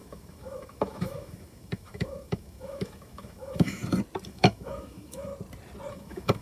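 Irregular sharp clicks and taps of a hand bezel rocker working a fine silver bezel down over a cloisonné enamel, with a short scrape about four seconds in.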